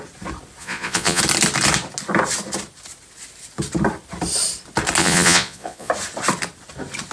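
A deck of oracle cards being shuffled by hand: quick runs of crisp clicks and rustles in bursts, busiest in the first half and thinning out near the end.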